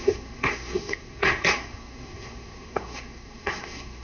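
Chalk writing on a chalkboard: faint short taps and scratches of chalk strokes. There are several in the first second and a half, a quieter gap, then a few more near the end.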